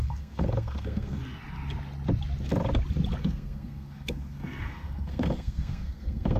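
Handling noise from unhooking a small, deeply hooked fish in a kayak: scattered clicks and knocks of hands, line and rod over a low rumble of wind on the microphone. A few short buzzy grunts come near the start, about two and a half seconds in and near the end.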